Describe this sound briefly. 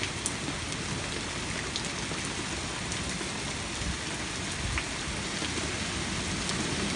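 Steady rain falling hard, a continuous hiss.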